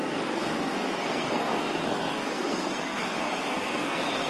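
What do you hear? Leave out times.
Forest ambience: a steady background hush with faint high bird calls.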